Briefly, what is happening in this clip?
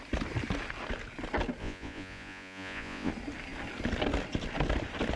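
Mountain bike ridden over a rough, rocky trail: tyres rolling and crunching over the ground, with constant rattling and knocking from the bike over bumps.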